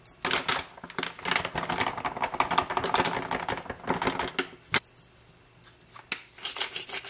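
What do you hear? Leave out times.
Kitchen prep noises.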